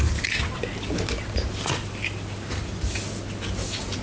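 Cardboard board-game coin pieces being taken from the supply and laid on a table: a few light taps and rustles, the clearest at the start, about half a second in and about two seconds in.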